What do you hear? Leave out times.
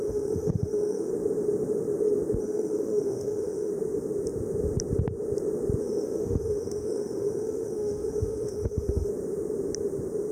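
Underwater ambience heard through a camera housing.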